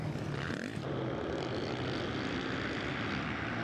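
Motocross bikes' engines running on the race track, several machines mixed together in a steady drone, their pitch rising and falling as the riders work the throttle.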